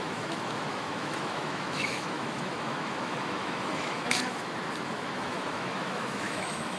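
Steady city traffic hum with a couple of sharp clacks of the guards' hobnailed tsarouchia clogs striking the marble paving as they march slowly in step, the loudest about four and a half seconds in.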